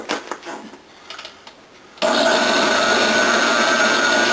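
Countertop blender: a few knocks and clicks as its plastic lid is pressed on. About two seconds in, the motor starts abruptly and runs loud and steady with a high whine, puréeing soup until smooth.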